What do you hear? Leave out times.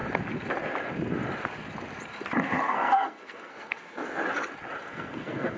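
Rustling and uneven knocks of movement along a dirt forest trail, picked up by a head-mounted camera's microphone.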